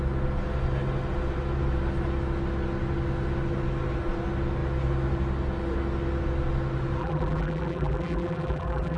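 Engines of the open car ferry Osia Methodia running steadily under way: an even, unchanging drone with a low hum.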